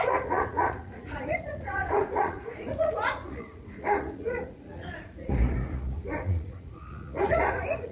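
A dog barking and yelping in short repeated calls, mixed with voices, with a brief low rumble a little past the middle.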